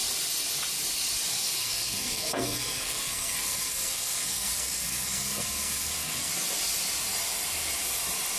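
Steam hissing steadily from beneath a Great Western Railway steam locomotive, No. 5526. About two seconds in there is one short, loud, sharp sound.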